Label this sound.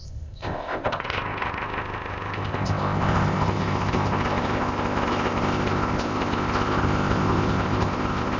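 tractor engine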